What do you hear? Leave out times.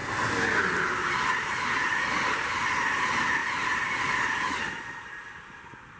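Amtrak electric passenger train, hauled by an ACS-64 locomotive, passing at speed.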